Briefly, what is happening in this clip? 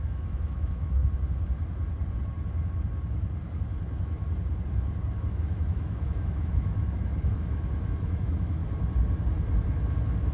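CC 206 (GE C20EMP) diesel-electric locomotive hauling a train of empty coal wagons, approaching: a deep, steady engine rumble that grows gradually louder as it nears.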